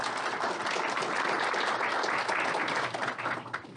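Audience applauding: the clapping starts suddenly, is strongest in the middle and dies away near the end.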